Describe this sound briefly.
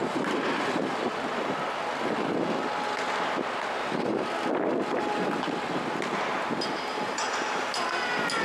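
Wind buffeting the microphone over open-air ambience, with scattered sharp cracks of baseball bats striking balls in toss batting.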